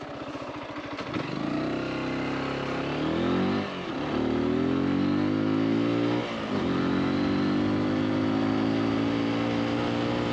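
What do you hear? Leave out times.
Zontes G155 Scrambler's single-cylinder engine accelerating under way.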